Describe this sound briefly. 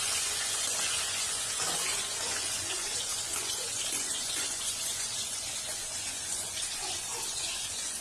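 Cubes of soft homemade paneer sizzling steadily in hot refined oil in a kadai, with a few sharp crackles and pops standing out.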